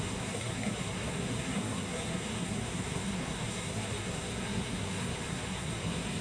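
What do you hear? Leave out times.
Steady airliner cabin noise in flight, a constant rumble heaviest in the low end with a faint steady hum over it.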